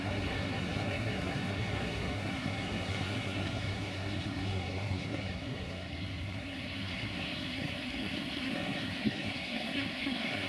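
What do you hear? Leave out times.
VT614 diesel multiple unit heard from on board.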